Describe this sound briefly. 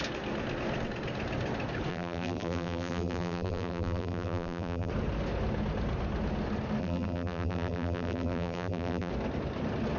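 An engine running steadily with a low hum under a dense rumble, and a few faint clicks.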